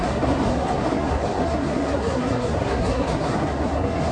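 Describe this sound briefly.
Mechanical forging hammer pounding continuously, driving a set chisel through a red-hot iron bar to cut it into pieces.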